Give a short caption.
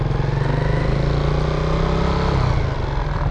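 Motorcycle engine running while riding, picked up on board.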